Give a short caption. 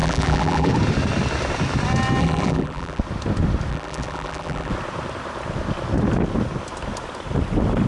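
Garden-scale model trains running on outdoor track, with many small clicks and knocks from the wheels over the rails. The sound changes abruptly several times as the shots change.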